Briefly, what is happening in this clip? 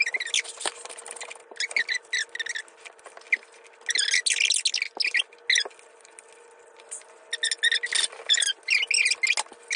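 Two people's voices raised in pitch, as in sped-up footage, heard as squeaky, chipmunk-like chatter and laughter in short choppy bursts.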